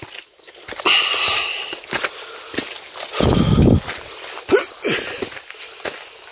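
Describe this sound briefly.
A hiker's footsteps on a dry, gritty decomposed-granite mountain trail: irregular crunching and scuffing steps, with a few heavier thumps along the way.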